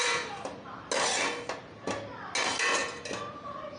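Steel ladle clanking against a kadai four times, with a short ringing after each strike: near the start, about a second in, and two close together past the middle. The clanks come as fish pieces are put one by one into the boiling mustard-paste gravy.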